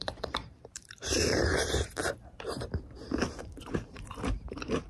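Close-mic crunching and chewing of raw cucumber, with wet mouth smacking: a loud crunchy bite about a second in, then a run of short crisp crackles as it is chewed.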